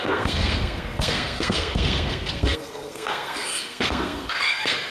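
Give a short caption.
Barbells with rubber bumper plates being dropped and set down on lifting platforms, giving several sharp thuds and clanks, some of them heavy, over a steady hubbub of voices in a large hall.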